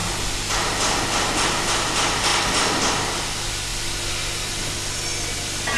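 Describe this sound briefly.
Steady workshop machine noise: a continuous hiss over a low hum.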